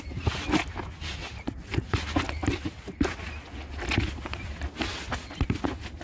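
Plastic bait scoop stirring and digging through a bucket of wet particle bait: a crunchy rustle of grains with irregular sharp knocks of the scoop against the bucket. The loudest knocks come near the middle and in a quick pair near the end.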